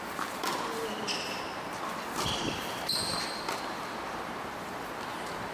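Tennis ball being struck by racquets and bouncing on a hard court during a rally: a series of sharp knocks, the loudest about three seconds in, with short high squeaks between some of them. The last two seconds are quieter.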